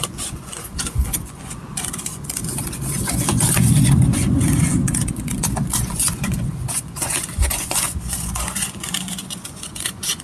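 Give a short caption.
Scissors snipping through folded card, a run of small quick cuts as a shape is cut out.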